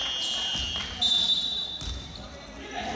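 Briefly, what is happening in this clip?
Live basketball play on a hardwood gym floor: the ball bouncing, with short knocks throughout and players shouting and calling out, all echoing in a large hall.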